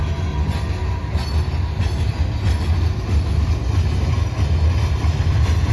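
Freight train cars, gondolas and steel-coil cars, rolling past on steel rails: a steady low rumble of wheels on track with faint clicks at the rail joints.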